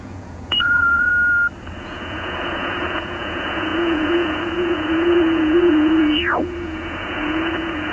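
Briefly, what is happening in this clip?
Shortwave receiver audio on the 30 m band.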